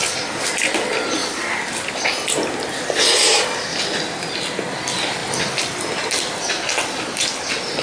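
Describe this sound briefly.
Close-up mouth sounds of a person eating rice and mashed vegetable by hand: irregular wet chewing clicks and lip smacks, with fingers squishing rice on a stainless steel plate.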